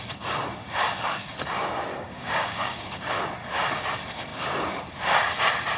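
Dry crushed yellow stone, fine as sand, hissing and rustling as it is scooped up by hand and crumbled back down through the fingers onto the heap, in repeated rushes about one or two a second.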